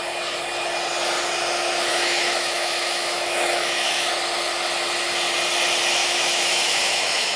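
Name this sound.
therapy wand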